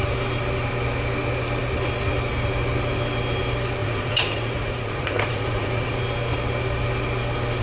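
Metal tongs clicking against a foil roasting pan as chicken pieces are turned: one sharp click about four seconds in, then a few lighter ones. Underneath, a steady mechanical hum.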